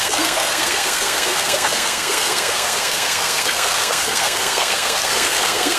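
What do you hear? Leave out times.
Small, shallow mountain river rushing steadily over stones close to the microphone.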